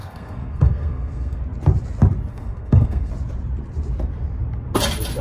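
A basketball thudding on a hard outdoor court: four separate bounces spread over about two seconds, the loudest about two and a half seconds in.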